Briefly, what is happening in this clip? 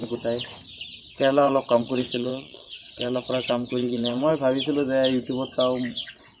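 A flock of farm chickens clucking and chirping steadily in a poultry shed, under a man's voice.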